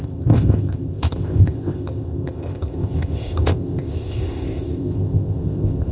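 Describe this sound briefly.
A car's road and engine rumble heard inside the cabin while driving and turning. An engine note rises and falls a few times.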